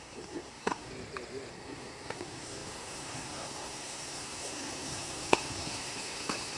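Tennis ball being hit on a grass court: a few sharp, distant pocks of racket on ball and bounces, about a second in and again near the end, over faint voices and a steady hiss.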